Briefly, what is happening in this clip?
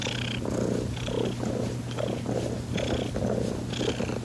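Domestic cat purring close up.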